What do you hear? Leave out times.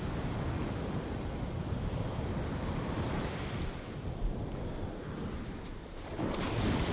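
Small surf waves washing up and running back over the sand at the shoreline, with wind rumbling on the microphone.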